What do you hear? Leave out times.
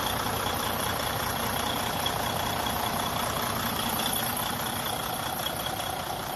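Detroit DD15 diesel in a Freightliner Cascadia idling steadily. The engine has excessive crankcase blowby, which the mechanic traces to a cracked cylinder liner.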